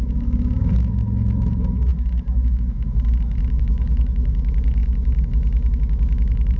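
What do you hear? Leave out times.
Can-Am Outlander 650 ATV's V-twin engine running under way over rough grass, a loud low rumble.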